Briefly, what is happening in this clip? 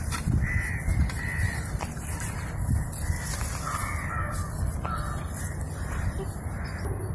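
Crows cawing again and again in the background.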